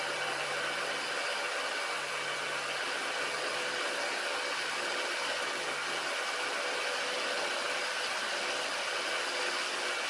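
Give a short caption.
Bernardo BF 30 G milling machine running and cutting aluminium with an end mill, a steady whining machining noise taking a 2 mm cut.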